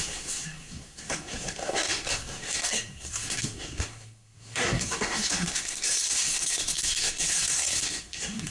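Foil pack of Mosaic football trading cards crinkling in the hands as it is handled and torn open, with a brief pause about halfway and a denser stretch of crinkling near the end.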